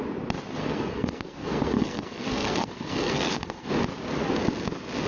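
Aerial fireworks shells bursting: a quick series of about ten sharp bangs over a continuous rumbling wash of sound.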